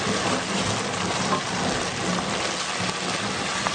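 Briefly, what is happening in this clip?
Chopped onion, garlic and tomato ketchup sizzling steadily in oil in a hot stainless steel pan, stirred with a wooden spoon.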